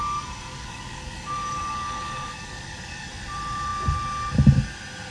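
Scissor lift's descent alarm beeping as the platform lowers: one steady tone, about a second on and a second off. Two low thuds come near the end, the second the loudest.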